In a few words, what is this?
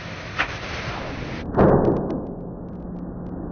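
grill fire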